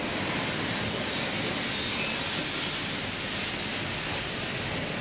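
A steady, even rushing noise with no rhythm or clear pitch.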